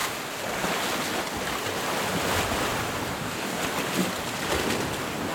Soundscapes > Nature
Waves Splashing Against Stone Shore
Recorded with Zoom H6 XY-Microphone. Location: Agistri / Greece; places on a stone shore close to the waves splashing against the stones
island, water, shore